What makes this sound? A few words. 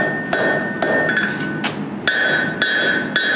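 anvil hammering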